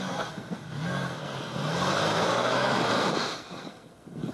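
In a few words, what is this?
SUV engine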